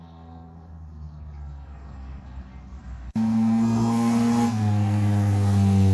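Straight-piped Honda Accord LX four-cylinder with eBay headers driving past: a faint engine with birds chirping, then a sudden jump to a loud, raspy exhaust note about three seconds in. It is loudest about five and a half seconds in, and the note falls in pitch as the car passes.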